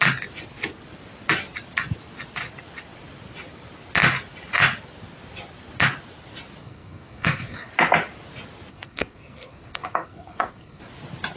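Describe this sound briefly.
Irregular clicks and short crackles from a loudspeaker wired through a coupling capacitor to the output of a homemade switch-mode power supply. There is no steady hum or whine between them.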